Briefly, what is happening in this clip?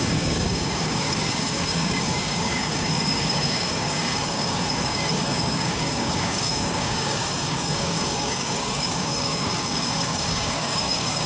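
F/A-18 Super Hornet jet engines running on a carrier flight deck: a steady high turbine whine over a rushing noise.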